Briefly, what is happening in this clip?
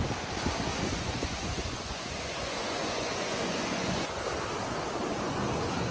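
Surf breaking and washing up on a sandy beach, a steady hiss of foaming water, with wind gusting on the microphone.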